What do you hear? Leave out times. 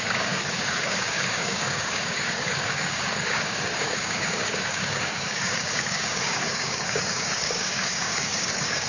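Shallow rocky stream flowing steadily over and between boulders, water splashing through small cascades in an even rush.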